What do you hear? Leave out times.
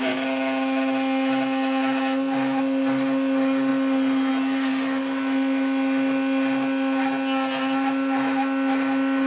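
Homemade CNC router's spindle driving an end mill through a 6061 aluminum billet: a steady whine over a hissing cutting noise.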